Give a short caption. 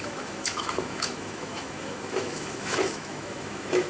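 Close-miked eating by hand: chewing with irregular sharp mouth clicks and smacks, while fingers work rice on a steel plate.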